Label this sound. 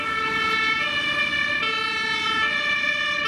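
siren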